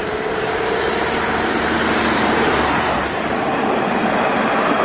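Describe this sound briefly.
Alstom Citadis tram approaching and passing close by.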